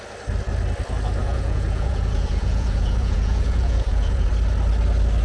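Mahakam river taxi boat's engine running under way, a loud, steady low drone that comes up about half a second in.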